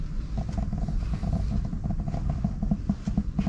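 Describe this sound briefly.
Handling noise from a handheld camera being carried around: an irregular low rumble with light rustling and soft ticks.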